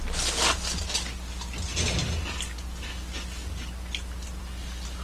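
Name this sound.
cereal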